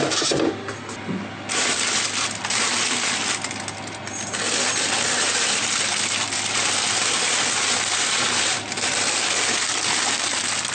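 Thin plastic produce bags of leafy greens crinkling and rustling as they are handled and lifted out of a refrigerator vegetable drawer, a continuous crackle from about two seconds in that eases briefly twice.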